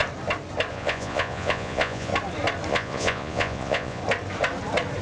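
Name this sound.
boat engine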